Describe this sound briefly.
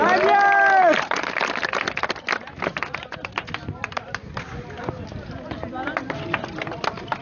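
Outdoor crowd voices.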